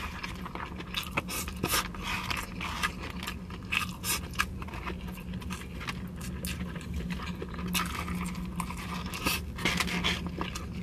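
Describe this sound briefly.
Plastic fork scraping and clicking against a styrofoam takeout box as rice and grilled beef are picked up, with chewing, in many short irregular clicks and scrapes.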